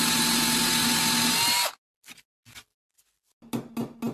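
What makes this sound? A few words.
power tool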